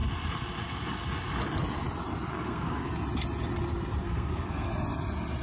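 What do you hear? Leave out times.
Steady hissing roar of a brazing torch flame heating copper distributor tubes to sweat them off a heat pump's expansion valve.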